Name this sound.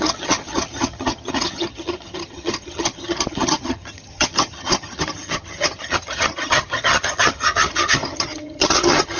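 spatula scraping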